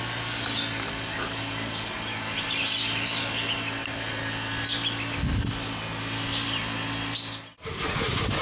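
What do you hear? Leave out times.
Outdoor garden ambience: a steady low hum with scattered bird chirps.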